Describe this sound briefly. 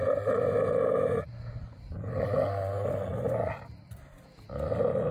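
Wolves growling as they tear at a chunk of raw meat.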